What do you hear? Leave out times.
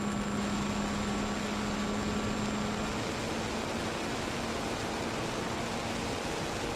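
A small propeller-driven aircraft's motor and propeller drone steadily, heard from a camera mounted on the aircraft, with rushing wind noise.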